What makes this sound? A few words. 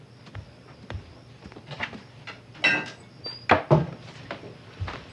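door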